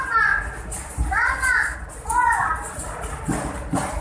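A young child's voice giving three high-pitched calls, each rising and falling in pitch, about a second apart.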